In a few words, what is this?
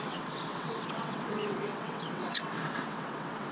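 outdoor ambience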